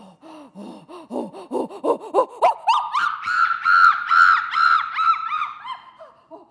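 A woman's vocal imitation of a chimpanzee pant hoot. Panting calls at about four a second grow louder, faster and higher in pitch through the buildup. About two and a half seconds in they break into loud, high screaming hoots, which then fall away in the let-down near the end.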